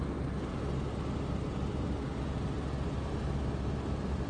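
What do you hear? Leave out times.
Steady engine and propeller drone of a light aircraft in cruise, heard from inside the cabin: an even, unchanging hum with a low steady tone.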